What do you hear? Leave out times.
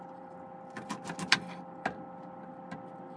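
Chef's knife cutting Brussels sprouts on a wooden cutting board, with sprouts set into a metal roasting tray: a handful of sharp knocks and clicks.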